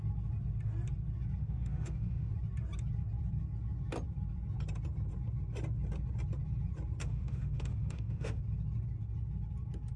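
A steady low motor rumble, with a run of sharp clicks and knocks as the metal deck-fitting caps are handled and snapped shut.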